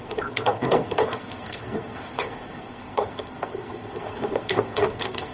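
A screwdriver backing small screws out of a plastic instrument housing, with the loose screws set down on the tabletop: scattered small clicks and taps, a quick run of them about half a second in and another near the end.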